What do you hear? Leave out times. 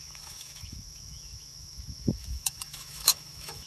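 A steady high-pitched drone of insects.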